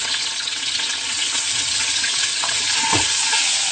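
Whole boiled eggs sizzling in hot oil in a frying pan, a steady hiss, with a light knock or two a little over two and a half seconds in.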